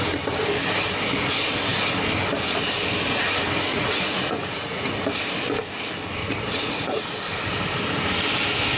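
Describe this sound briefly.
Onion paste frying in hot oil in a metal kadai, sizzling steadily while a steel spatula stirs it, scraping and clicking against the pan.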